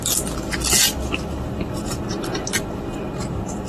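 A small scrap of paper being worked down to size by hand: a few short crisp crackles in the first second, the loudest just after a second in, then faint rustles and ticks as it is pressed into place.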